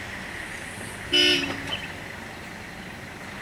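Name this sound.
vehicle engine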